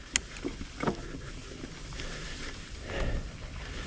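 Mountain bike on Hunt Enduro Wide 27.5-inch wheels rolling over a dirt trail: a steady low tyre rumble with wind on the mic, and sharp knocks and rattles from the bike over bumps, one near the start and another about a second in.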